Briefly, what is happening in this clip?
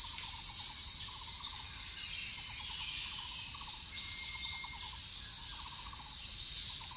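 Field recording of forest insects and birds fading in from silence.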